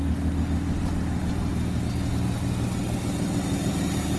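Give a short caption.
Hyundai Sonata engine swapped into a Tiburon.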